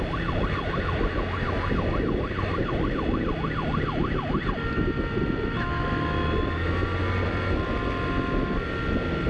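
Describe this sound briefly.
Emergency siren switching between a high-low two-tone wail and a fast warble, over a motorcycle engine running at speed and wind rush.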